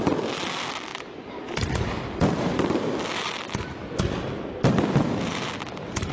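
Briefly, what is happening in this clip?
Professional aerial firework shells bursting in rapid succession.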